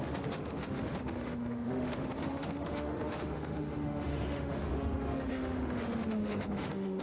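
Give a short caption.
Ferrari F430's V8 engine revving up and dropping back again and again as the car accelerates and slows, its pitch climbing and falling several times.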